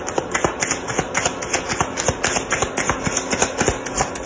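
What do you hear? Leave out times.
A deck of tarot cards being shuffled by hand: a fast, uneven run of soft card clicks and snaps.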